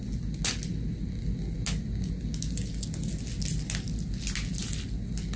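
Small plastic bags of diamond-painting drills being handled and shuffled: soft plastic crinkling with scattered light clicks.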